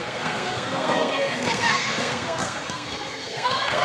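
A basketball being dribbled on a wooden gym floor, under people's voices calling out.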